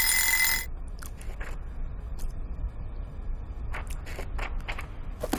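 A bright, rapid bell rings loudly, like an alarm clock, for just over a second and then stops abruptly. Soft scattered taps and rustles follow.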